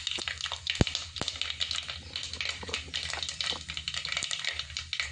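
Mustard seeds, urad dal and dried red chillies frying in hot coconut oil in a clay pot: a dense sizzling crackle of popping mustard seeds, with a few sharper pops, the loudest about half a second in.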